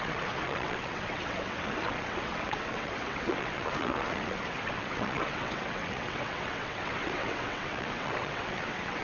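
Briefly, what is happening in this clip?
Swollen, fast-flowing flood river rushing steadily, with scattered small splashes and knocks.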